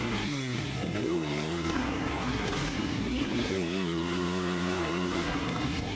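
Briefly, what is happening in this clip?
450cc four-stroke motocross bike engine heard from onboard, revving up and dropping back over and over as the rider works the throttle and gears.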